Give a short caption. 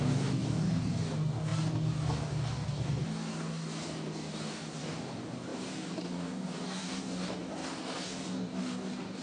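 Sound on the water around racing sailing yachts: wind and water noise with a steady engine drone from motorboats and scattered shouted voices.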